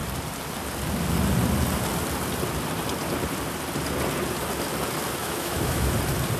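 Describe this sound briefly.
Heavy rain pouring steadily, with thunder rumbling under it.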